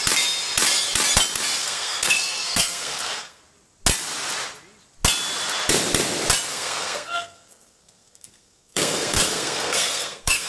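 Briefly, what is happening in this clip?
A cowboy action shooting stage: a fast string of revolver and rifle shots, each answered by the ring of a steel target.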